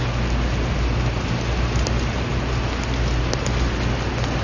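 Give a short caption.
Rain falling on a concrete pavement, with many individual drops ticking over a steady hiss as the first drops of a shower darken the dry slabs. A steady low rumble runs underneath.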